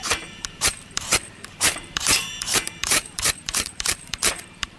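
Ferrocerium fire-starter rod struck over and over with a flat steel scraper: rasping scrapes about two a second, showering sparks onto char cloth and tinder to light a campfire.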